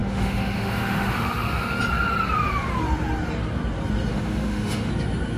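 E217-series electric train starting to pull away, its inverter and traction motors giving a whine that rises, then falls away in pitch, over a steady low hum. A short click comes about four and a half seconds in.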